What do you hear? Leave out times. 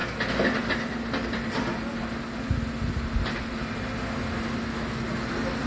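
Hidromek 140 tracked excavator working, its engine and hydraulics giving a steady hum, with repeated clattering and scraping as the bucket digs into broken paving stones and rubble and dumps them into a steel dump-truck bed.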